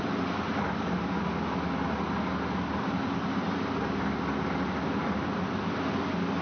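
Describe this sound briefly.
Patrol vessel's engines droning steadily, a constant low hum with an even wash of water and wind noise over it.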